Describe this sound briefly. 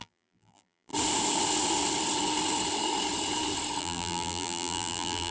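Work Sharp Ken Onion Edition electric belt sharpener running with a steady whine while the abrasive belt grinds the edge of a folding knife.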